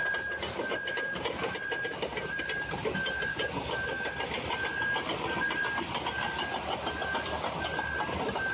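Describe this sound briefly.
Large crawler bulldozer running and moving on its tracks.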